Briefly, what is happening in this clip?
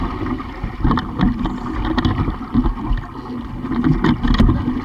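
Water splashing and gurgling against a sailing dinghy's hull as it moves, with an uneven rushing noise and frequent short knocks and clicks throughout.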